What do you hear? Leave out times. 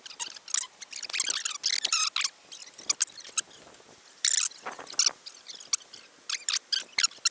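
Spinning reel's drag buzzing in short, irregular high-pitched bursts as a hooked pike pulls line off against a loosely set drag.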